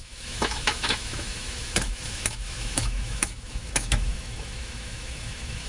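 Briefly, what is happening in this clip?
Bean sprouts, chicken and green onion sizzling steadily in a hot wok, with a spatula clicking and scraping against the wok in spells of stirring and tossing.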